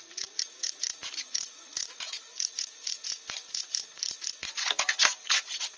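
Cordless drill run in short bursts against the bolt holes of small plasma-cut steel plates, giving a rapid scraping, ratcheting run of clicks at about four a second over a faint wavering motor pitch, with the steel plates clinking near the end.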